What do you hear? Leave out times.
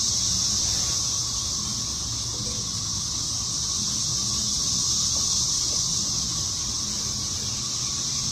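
Outdoor insect chorus.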